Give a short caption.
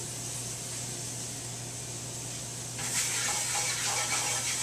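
Steady rushing noise and low hum of a commercial kitchen's gas range and ventilation.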